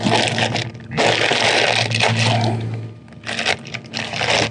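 Clear plastic bag and brown packing paper crinkling and rustling as a new VANOS solenoid valve is unwrapped by hand, in irregular bursts with a short pause about three seconds in.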